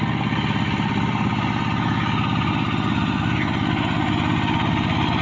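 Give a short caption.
Single-cylinder Yanmar TF diesel engine on a Quick TL800 two-wheel hand tractor, running steadily with a rapid knocking beat as the tractor works through a flooded rice paddy.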